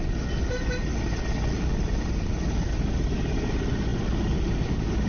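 Large helicopter hovering low as it comes in to land, its main rotor beating rapidly in a loud, steady chop.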